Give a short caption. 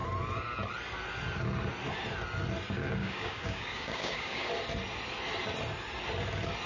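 Electric hand mixer beating a very stiff cookie dough in a stainless steel bowl: the motor's whine wavers up and down as it labours, with knocking from the beaters against the bowl.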